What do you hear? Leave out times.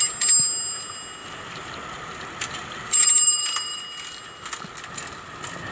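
Bicycle ridden along a paved path, with steady tyre and drivetrain noise and occasional clicks and rattles.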